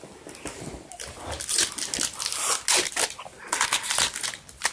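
Foil wrapper of a Magic: The Gathering booster pack being torn open and crinkled in the hands. It makes a run of irregular crackles that starts about one and a half seconds in.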